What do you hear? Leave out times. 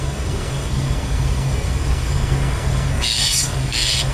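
Long-tailed shrike calling.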